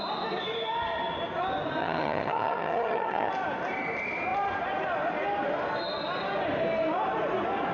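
Many voices calling and shouting over one another in a large sports hall, with a few dull thuds.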